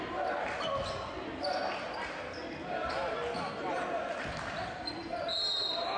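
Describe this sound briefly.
Basketball game in a gym: crowd voices and a basketball bouncing on the hardwood court.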